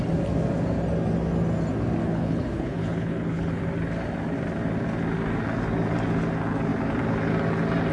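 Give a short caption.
Steady engine drone with a strong low hum.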